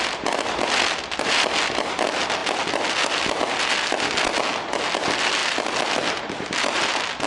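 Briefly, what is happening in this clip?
Aerial fireworks display: a dense, unbroken run of shell bursts and bangs, one on top of the next with no pause.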